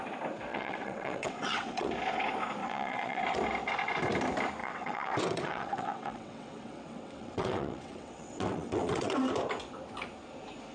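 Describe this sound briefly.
A run of sharp knocks and bangs over a steady mechanical hum.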